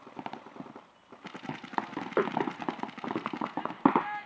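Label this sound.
paintball gun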